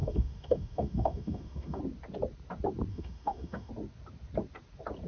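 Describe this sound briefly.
Small waves lapping against the hull of a bass boat sitting still on the water, a quick irregular patter of light slaps over a low rumble.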